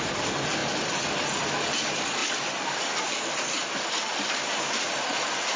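Passenger train coaches rushing past close by, their wheels rattling and rushing on the rails in a steady loud noise; the deep rumble underneath drops away a couple of seconds in.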